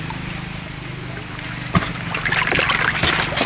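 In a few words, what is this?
water splashing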